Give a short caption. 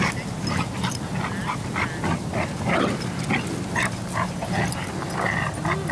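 Two dogs, a golden retriever and a pit bull, making short play growls and whines as they tug on a rubber toy.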